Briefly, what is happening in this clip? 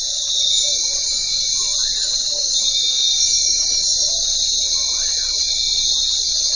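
Steady, high-pitched chorus of chirping insects.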